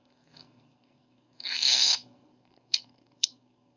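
Crafting handling noise from a squeeze bottle of white school glue and a painted paper bag: a short rustle that swells and fades about halfway through, then two light clicks a half second apart.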